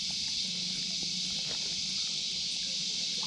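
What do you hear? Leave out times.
Steady, high-pitched chorus of crickets and other insects, with a faint low hum underneath.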